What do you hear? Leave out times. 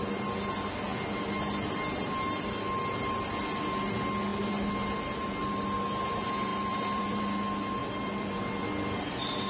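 Steady machinery din from hydraulic die-cutting presses running in a workshop.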